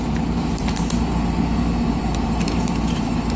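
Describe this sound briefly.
Steady low hum of room noise, with a few scattered soft clicks and rustles as trading cards are handled.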